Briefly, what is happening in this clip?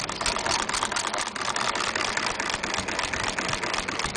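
Antique Bradbury fiddle-base hand-crank sewing machine stitching through denim.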